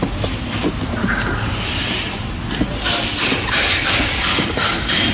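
Cardboard packaging rustling and scraping in a quick run of short strokes through the second half, with a few faint clicks before it, as a carton of glassware is handled and opened.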